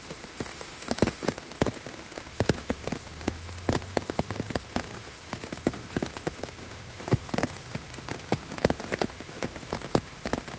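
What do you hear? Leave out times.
Steady rain falling, an even hiss with many irregular sharp close drop hits.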